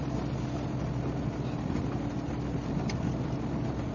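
Vehicle engine idling steadily, heard from inside the cab.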